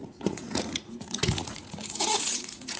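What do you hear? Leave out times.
Plastic shrink wrap crinkling and tearing as it is stripped off a trading-card box by hand.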